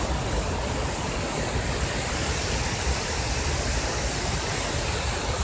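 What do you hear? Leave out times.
Rain-swollen river water pouring over a dam and rushing through the fish ladder channel: a steady, full roar of white water with no breaks.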